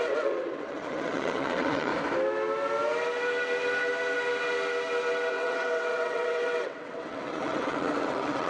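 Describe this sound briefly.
Shay geared steam locomotive's whistle blowing a series of long blasts, several notes at once, each sliding up in pitch as it opens and sagging as it closes. Between the blasts the locomotive's exhaust works hard on the climb.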